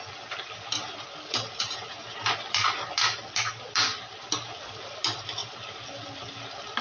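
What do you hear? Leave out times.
A spatula clacking and scraping against an aluminium wok as pork and chicken adobo is stirred.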